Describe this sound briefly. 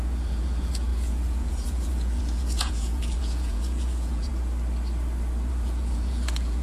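Steady low hum on the recording, with a few light clicks of hard plastic toys being handled against each other.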